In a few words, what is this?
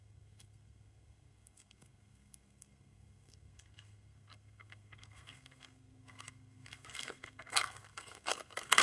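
handling noise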